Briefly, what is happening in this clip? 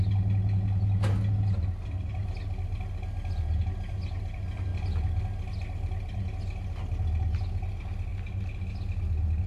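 1977 Chevrolet pickup engine being started.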